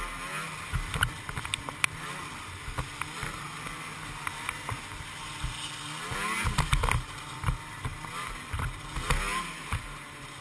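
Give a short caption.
Snowmobile engine running under load, its revs rising and falling as the sled rides over rough, tracked snow, with frequent knocks and bumps from the sled.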